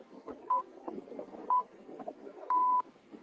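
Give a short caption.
Interval timer countdown beeps.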